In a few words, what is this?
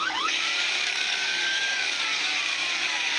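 siren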